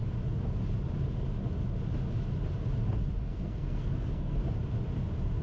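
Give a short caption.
Steady low rumble of a car driving on a rain-wet road, heard from inside the cabin.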